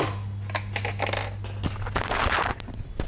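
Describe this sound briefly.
Scattered small clicks and knocks of a plastic-bodied electric clothes iron being handled and fitted back together.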